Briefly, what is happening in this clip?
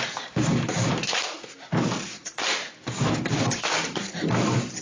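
Children beatboxing: mouth-made kick, snare and click sounds in a quick, continuous rhythm.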